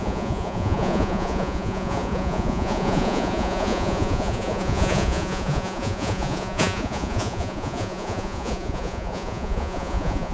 Olsztyn, Pociąg - Inside train passing through Olsztyn
Short trip from Central Station to West Station inside Olsztyn city.
Olsztyn, Poland, 10 November 2008